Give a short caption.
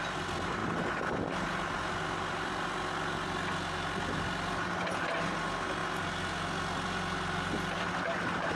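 John Deere 310G backhoe loader's four-cylinder diesel engine running at a steady idle while the backhoe boom and bucket are worked, with scattered sharp metallic clanks from the moving arm and bucket linkage.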